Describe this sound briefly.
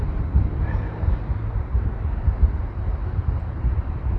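Uneven low rumbling background noise, with no speech.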